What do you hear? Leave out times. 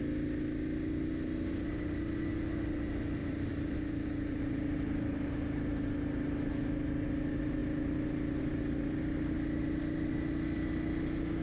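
Motorcycle engine running under way at road speed, with steady wind and road rush.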